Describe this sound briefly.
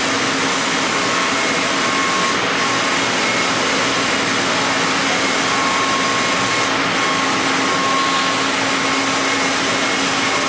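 C.R. Onsrud F98HM25 5-axis CNC router's spindle and cutter machining a block of Ren foam tooling board. The sound is a loud, steady rushing noise with a constant low hum and a faint higher tone that comes and goes.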